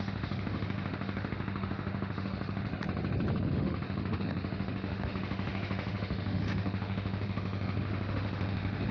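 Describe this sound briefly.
Wooden pompong boat's inboard engine running steadily with a low, even hum as the boat motors past.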